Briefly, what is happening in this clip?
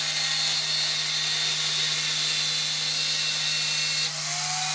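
Angle grinder running continuously against scrap sawmill saw steel, grinding and cutting the metal.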